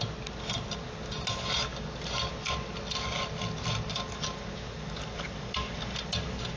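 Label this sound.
electric motor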